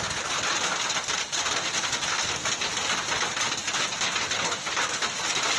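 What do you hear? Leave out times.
Heavy hailstorm: dense hail and rain pelting the road and ground, a steady loud hiss made of countless small impacts.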